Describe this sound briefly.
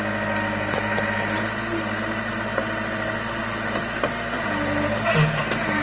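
Diesel engine of a Case backhoe loader running steadily.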